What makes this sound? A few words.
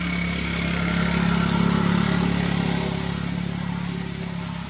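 vehicle engine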